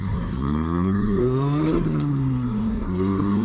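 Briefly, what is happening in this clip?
Turbocharged KA24DE four-cylinder of a Nissan 240SX, heard from inside the cabin, accelerating hard in a straight line. Its pitch climbs.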